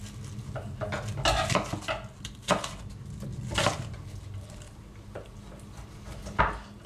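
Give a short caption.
Knives cutting on wooden boards.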